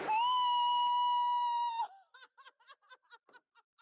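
Handheld canned air horn sounding one loud, steady high note for about a second and a half after a short hiss of release, cutting off about two seconds in. Quieter laughing follows.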